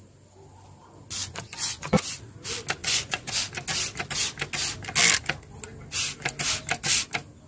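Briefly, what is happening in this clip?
Plastic trigger spray bottle squirting water onto potted plants.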